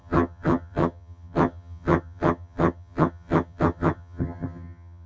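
The back of a plastic slicker brush banging the nose piece into a plastic model dog head: a dozen sharp knocks about three a second, ending with a quick flurry of lighter taps about four and a half seconds in.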